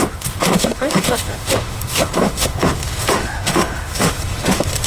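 Cleavers chopping leafy greens on wooden chopping boards: uneven knocks of blade on wood, about three a second, from more than one chopper at once.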